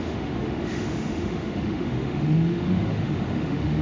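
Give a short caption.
Road traffic at a city junction, with double-decker buses' engines pulling away and passing close.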